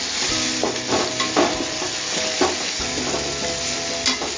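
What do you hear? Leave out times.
Raw chicken pieces sizzling in hot oil and fried onions in a stainless steel pan, as they begin to roast.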